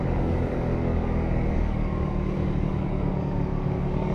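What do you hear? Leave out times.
Small GY6 four-stroke scooter engine running under way, its pitch rising and falling several times as the scooter accelerates and slows.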